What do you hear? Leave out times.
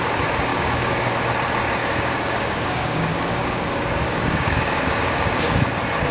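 City street traffic: steady road noise.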